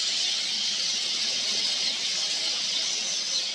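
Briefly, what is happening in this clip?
A dense, unbroken high-pitched chatter from a huge flock of red-billed queleas, made of countless overlapping chirps.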